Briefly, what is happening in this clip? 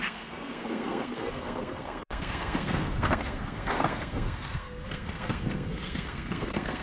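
Wind on the microphone.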